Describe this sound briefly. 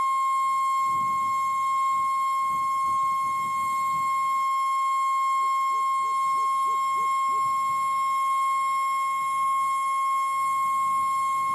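Edwards Model F electric siren, freshly restored, running at full speed: a loud, steady high-pitched scream held at one unchanging pitch.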